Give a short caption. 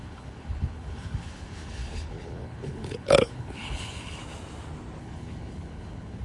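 Wind rumbling on a handheld microphone outdoors.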